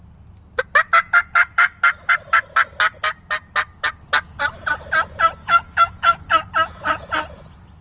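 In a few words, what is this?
turkey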